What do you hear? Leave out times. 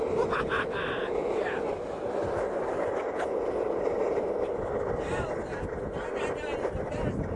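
Skateboard wheels rolling on rough, cracked asphalt: a steady, loud rumble.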